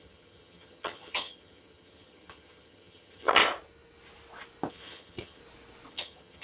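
Metal hand tools clinking and clattering as they are picked through, with a louder clatter about halfway through and a few lighter clicks after.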